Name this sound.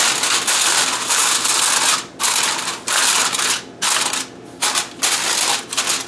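aluminium foil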